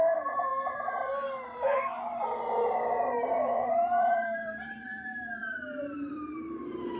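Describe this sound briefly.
Two pet dogs howling at a fire truck siren played back from a recorded video.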